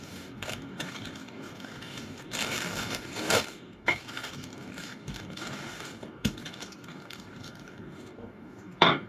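Baking paper crinkling and rustling as a wooden rolling pin rolls butter flat between two sheets, with a few sharp knocks of the pin, the loudest near the end.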